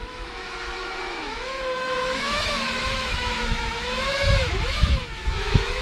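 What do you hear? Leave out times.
Ducted quadcopter with 2507 970kv brushless motors spinning six-inch three-blade propellers, whining and buzzing as the throttle is worked, the pitch sweeping up and down with each change.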